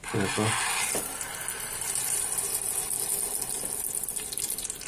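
Coloured water rushing and bubbling through the tubing and check valves of a homemade syringe oxalic-acid dribbler as the syringe is worked, a steady watery hiss.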